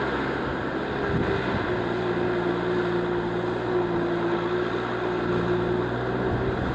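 Farm tractor engine running steadily under load as it pulls a disc plough through deep wet mud.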